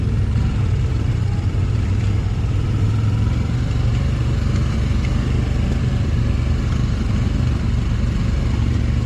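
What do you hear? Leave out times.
Quad bike (ATV) engine running steadily at low speed.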